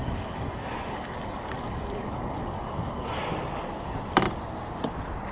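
Steady rushing noise of fast river water around a small boat, with a sharp knock about four seconds in and a lighter one just after.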